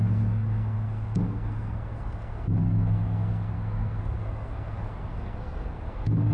Kienlesbergstraße, Ulm, Deutschland - Kienlesberg Brücke Mallet Stick
For an upcoming sound art project i recorded the new tram bridge (Kienlesberg Brücke) with mallet & Drum sticks. Recorded with 2 Lom Audio Usi Microphones in Spaced AB recording into a Sony M10
Ulm, Germany, 9 July 2018